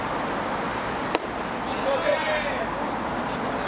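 A single sharp crack of a baseball striking the bat or the catcher's mitt about one and a half seconds in, followed by players' brief shouts, over a steady background hum.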